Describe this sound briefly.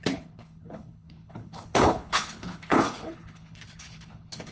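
Clear plastic magnetic building tiles clicking and clacking as they are handled and snap together. The clicks are irregular.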